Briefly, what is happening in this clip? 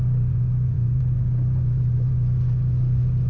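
A small off-road vehicle's engine running steadily as it drives along a grassy trail.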